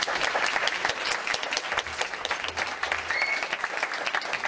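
Audience applauding: many people clapping steadily and densely.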